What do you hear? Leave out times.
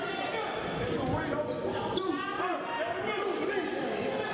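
Basketball game sounds on a hardwood gym floor: a ball bouncing over and over amid players' and spectators' shouting voices, all echoing in a large hall.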